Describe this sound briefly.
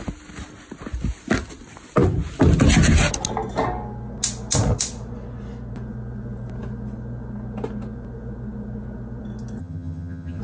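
A knife scraping butter across crisp toast in short repeated strokes, over a steady low hum.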